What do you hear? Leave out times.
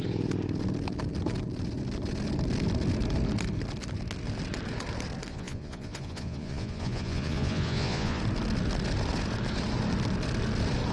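Wind buffeting the microphone of a camera on a moving bicycle, a loud steady rumble, with road traffic passing.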